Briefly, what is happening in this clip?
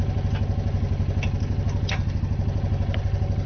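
Kawasaki Prairie 300 ATV's single-cylinder four-stroke engine idling steadily.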